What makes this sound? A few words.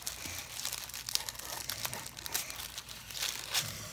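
tissue paper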